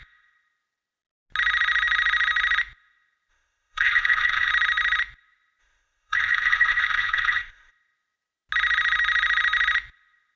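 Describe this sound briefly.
Telephone ringing.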